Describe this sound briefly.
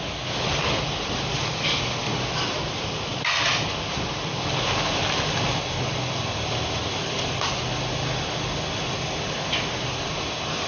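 Food stall ambience: a steady low hum with occasional sharp clinks of serving spoons and tongs against steel food trays.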